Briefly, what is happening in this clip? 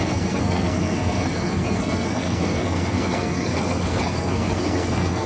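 Steady, unbroken engine and rotor noise of an aircraft.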